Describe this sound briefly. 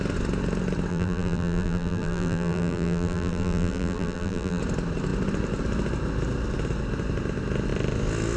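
Yamaha RX-King's 135 cc two-stroke single-cylinder engine under way.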